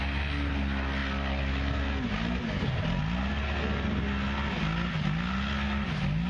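Tube-chassis rock bouncer buggy's engine revving hard as it climbs a steep hill. It holds at high revs for about two seconds, then drops and climbs again four or five times as the throttle comes on and off.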